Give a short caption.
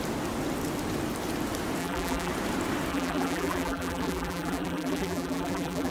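Steady, even rushing noise from an ambience soundtrack, with faint scattered ticks and no change in level.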